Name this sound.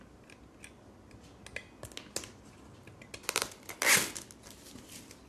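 shrink wrap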